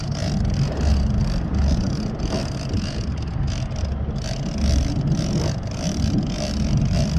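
A boat's motor running, with wind gusting and rumbling on the microphone.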